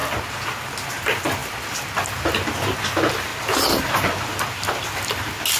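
Close-up eating sounds: faint chewing and small wet mouth clicks and smacks while eating khichdi, with a louder smack about three and a half seconds in and another about five and a half seconds in.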